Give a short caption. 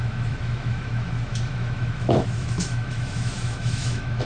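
A steady low hum runs under a few short knocks and rustles as a strip of peel-and-stick wallpaper, a tape measure and a wooden straightedge are handled on the floor.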